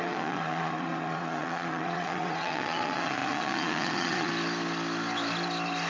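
Holden Commodore ute doing a burnout: the engine is held high in the revs at a fairly steady pitch, dipping slightly a couple of times, over the rushing hiss of the spinning rear tyres.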